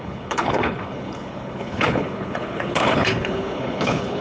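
A few separate sharp knocks and clunks, about a second apart, over a faint steady hum.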